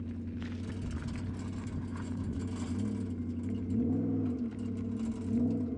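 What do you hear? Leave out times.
Pickup truck engine running as it tows a utility trailer.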